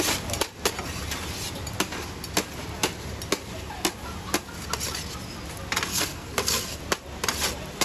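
Metal knife and spatula clacking and scraping against a steel tray while chopping and tossing shawarma chicken: sharp, irregular clacks about every half second over a steady low hum.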